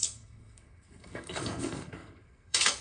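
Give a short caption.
Hand tools working on a bare Honda XL70 minibike frame: scattered metallic clicks, taps and knocks.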